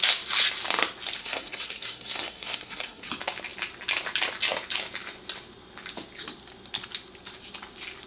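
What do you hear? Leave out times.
Pembroke Welsh Corgi eating puffed, crunchy semolina dog biscuits.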